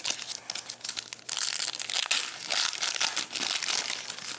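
Wrapper of a Panini Contenders basketball card pack being torn open and crinkled by hand, the crackling getting louder about one and a half seconds in and stopping just before the end.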